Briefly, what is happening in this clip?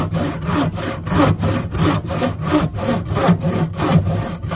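Bow saw cutting through a branch, quick even back-and-forth strokes.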